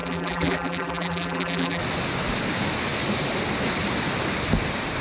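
Steady rushing of a high-water river rapid, foaming whitewater close by.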